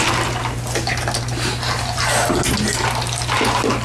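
Wet drinking and eating sounds close to the microphone: sips and slurps with scattered light clicks and mouth smacks, over a steady low hum.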